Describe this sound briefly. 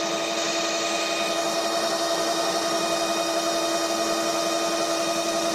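Coreless stretch-film rewinder running at speed: a steady machine whine of several tones over a hiss.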